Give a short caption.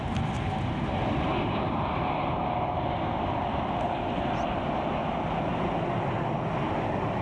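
Jet noise from a Boeing 747-8 Freighter's four General Electric GEnx turbofans as it lifts off and climbs away.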